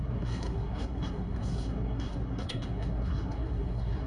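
A person chewing a spoonful of rice with the mouth open, giving a run of short wet smacking clicks every few tenths of a second, with one sharper click a little before three seconds in. A steady low hum runs underneath.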